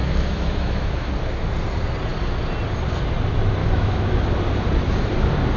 Nanping Rd., Taoyuan Dist., Taoyuan City - Walking in the traditional market
Traffic sound, Walking in the traditional market
17 November 2016, ~16:00